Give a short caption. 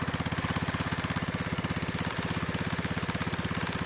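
Kohler engine on a Howard Gem rotovator running steadily.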